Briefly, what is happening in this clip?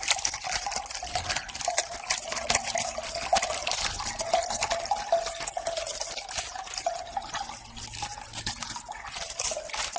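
Steady crackling rustle of a black fabric Tumi McGuire travel toiletry kit being handled and opened, full of small clicks, with a faint wavering hum underneath.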